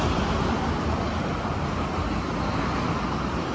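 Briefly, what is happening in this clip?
Road traffic on a city street.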